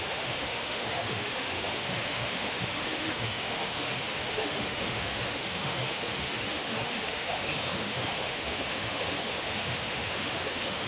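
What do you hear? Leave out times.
Fast-flowing river water rushing steadily, an even noise without breaks.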